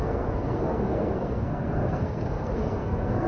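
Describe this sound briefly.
Jet engines of a Boeing 777-246 airliner on final approach with landing gear down, a steady low rumbling roar, mixed with wind buffeting the microphone.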